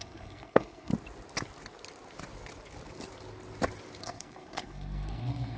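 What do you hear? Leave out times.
Scattered sharp clicks and knocks of people walking and a wheeled cart being pulled over gravel.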